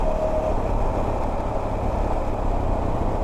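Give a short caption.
Motorcycle running on the road, its engine hum mixed with steady wind rush on the rider's microphone.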